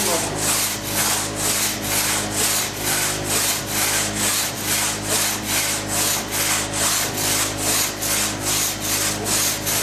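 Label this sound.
crosscut saw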